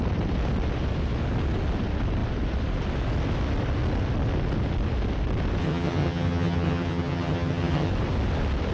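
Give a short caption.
Loud, steady wind buffeting on an outside-mounted microphone, mixed with the 2001 Ford Mustang GT's V8 as the car is driven hard.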